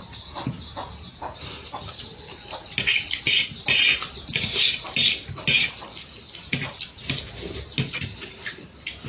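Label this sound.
fork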